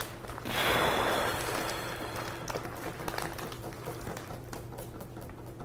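Plastic bag of salad greens crinkling as the greens are shaken out onto a plate. There is one loud rustle about half a second in, then softer rustles and small clicks.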